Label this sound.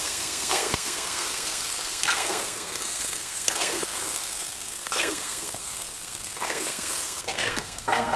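frying meat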